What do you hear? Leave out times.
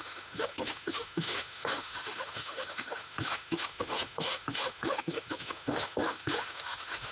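Coconut milk boiling in a wok, bubbles popping in a quick irregular crackle, with the odd scrape of a wooden spatula.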